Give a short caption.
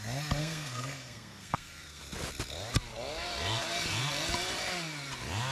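Two-stroke chainsaw bucking a felled spruce log, its engine pitch rising and dipping over and over as it revs up and bogs into the wood.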